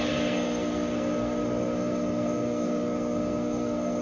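A steady hum made of several held tones, unchanging throughout.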